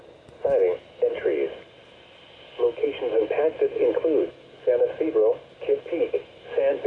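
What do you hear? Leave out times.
NOAA Weather Radio's automated voice reading out a severe thunderstorm warning through the small speaker of a Midland weather alert radio, with a narrow, tinny sound.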